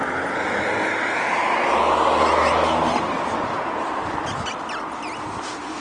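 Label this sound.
bicycle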